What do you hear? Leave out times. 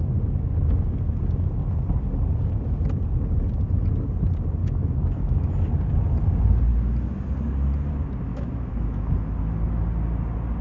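Car driving, heard from inside the cabin: a steady low rumble of engine and tyres over cobblestones, with a few light rattling clicks.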